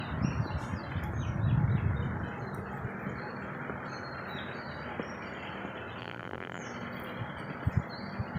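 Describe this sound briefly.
Outdoor garden ambience: birds chirping and calling in short repeated series over a steady background hiss.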